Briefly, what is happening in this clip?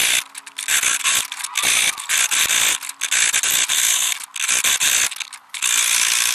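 Jeweler's saw blade sawing through brass plate in fast strokes, a high-pitched rasping.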